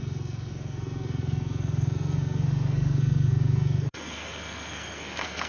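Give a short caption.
Rainforest ambience by a stream: a steady low rumble that grows a little louder.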